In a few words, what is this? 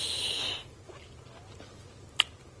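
breath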